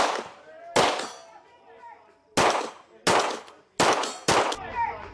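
Six gunshots fired one at a time at an uneven pace, some with a metallic ring after them.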